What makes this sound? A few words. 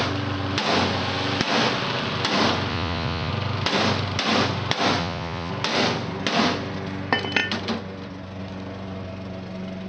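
hammering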